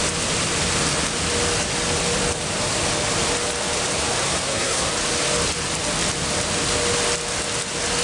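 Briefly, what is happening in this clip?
Heavy rain pouring down, a loud, steady, dense hiss.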